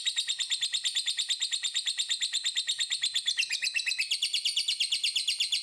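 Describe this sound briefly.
Lovebird singing its long 'ngekek' trill.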